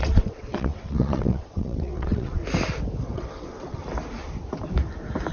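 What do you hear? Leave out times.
Footsteps on wooden dock boards: irregular soft knocks and clicks, with a low rumble on the microphone and a few short hissy noises.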